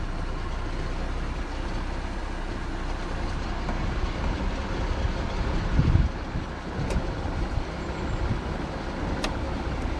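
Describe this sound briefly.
Jeep Gladiator driving along an off-road trail: a steady low rumble of engine and tyres that slowly grows louder.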